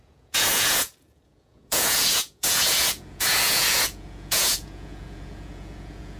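Compressed-air blow gun blasting air through a cleaned outboard carburetor part, in five short, loud hissing bursts about half a second each. A steady low hum continues after the last burst.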